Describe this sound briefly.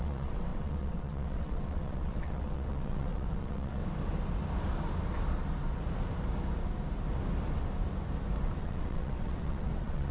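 Scania S450 lorry's 13-litre inline-six diesel running at road speed with tyre and road noise: a steady low drone inside the cab.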